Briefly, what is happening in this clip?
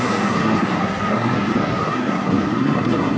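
Cats meowing across a run of short clips. A black-and-white cat yowls with its mouth wide open over the steady road noise of a moving car.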